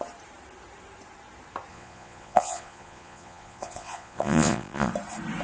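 Spatula scraping cooked tomato chutney mixture out of a non-stick pan into a steel mixer-grinder jar: a few light clicks and knocks of utensil on metal, then steadier scraping and clatter starting about four seconds in.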